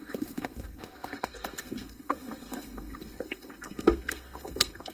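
Granulated sugar pouring out of a stainless steel bowl into a pot of hot apple mash, a soft pattering hiss with scattered light ticks as a spoon stirs the pot. A couple of slightly louder clicks come around four and five seconds in.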